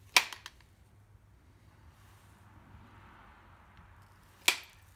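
Two sharp percussion strikes of an antler billet on the edge of an obsidian piece, about four seconds apart, each followed by a faint tick.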